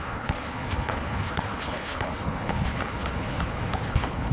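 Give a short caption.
Basketball bouncing on an asphalt court as it is dribbled.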